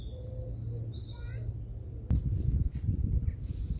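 Small songbirds singing in woodland, quick repeated high chirping phrases in the first second and a half. A low rumble of outdoor noise follows from about two seconds in, with a faint click at its start.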